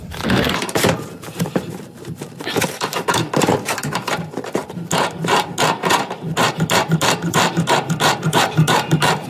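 Metal pipe threads clicking and grating as a threaded steel pipe nipple is turned by hand into the water heater's cold-water inlet port. The clicks come in a quick, fairly even run of about three a second through the second half.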